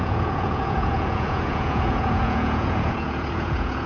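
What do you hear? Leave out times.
Dodge Ram 2500 pickup's engine running as the truck drives slowly in and pulls up.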